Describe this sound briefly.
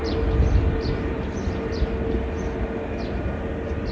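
Distant Airbus A320-family airliner taxiing, its jet engines giving a steady low rumble with a steady hum. Many short, high, downward-sliding bird chirps repeat throughout.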